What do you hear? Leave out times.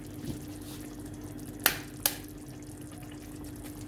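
A wooden spoon tapping and clicking against a ceramic tajine dish as hollows are made in the sauce for the eggs.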